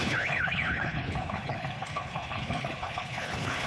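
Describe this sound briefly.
Steady din of a festival crowd.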